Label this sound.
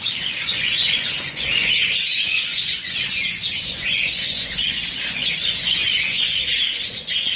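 budgerigar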